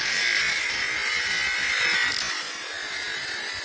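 Sound of running in place in a garage, slowed to a fifth of normal speed and stretched into a long buzzing hiss. A short, sharper hit comes a little past the middle, and the hiss fades after it.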